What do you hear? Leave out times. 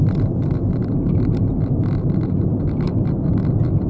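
A Nissan Dayz turbo kei car driving on a winding road, heard from inside the cabin as a steady low rumble of engine and tyre noise.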